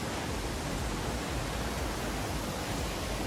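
A steady rushing noise with no distinct events, joined by a deeper rumble about half a second in.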